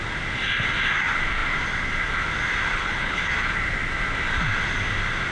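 Bicycle riding along a wet tarmac path: a steady hiss of tyres on the wet surface and wind on the camera, briefly louder about half a second in.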